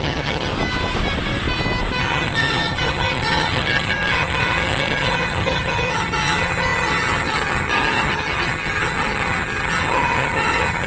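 Tour bus telolet horn playing a quick tune of short notes stepping up and down, starting about half a second in, over the steady rumble of scooters and road traffic.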